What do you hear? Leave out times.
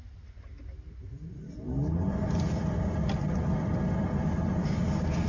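Scania R450's 13-litre straight-six diesel starting.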